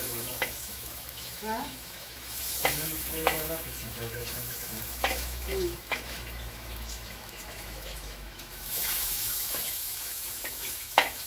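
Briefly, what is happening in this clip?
Diced sheep meat frying in tail fat in a wide metal pan, sizzling steadily while it is stirred with a wooden spoon.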